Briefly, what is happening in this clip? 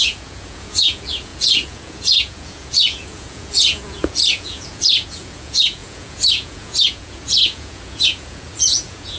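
A sparrow chirping over and over.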